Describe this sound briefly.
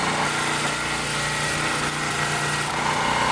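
Log splitter's 6.5 PS OHV petrol engine running steadily, driving the hydraulic pump.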